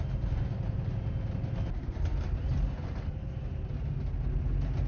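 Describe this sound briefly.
Cabin noise of a VDL Berkhof Ambassador diesel city bus with a Voith automatic gearbox under way: a steady low drone from the engine and drivetrain.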